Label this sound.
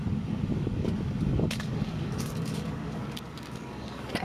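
SUV engine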